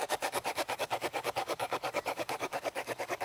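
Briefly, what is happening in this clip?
Victorinox Swiss Army Knife wood saw blade, waxed with candle wax to cut friction, sawing quickly through a wooden stick.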